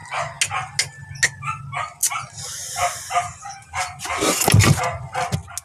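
A dog barking and yipping in short bursts, with a thump about four and a half seconds in.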